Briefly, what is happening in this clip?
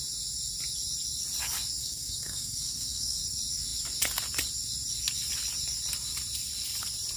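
Steady, high-pitched chorus of insects trilling in woodland, with a few soft clicks and rustles.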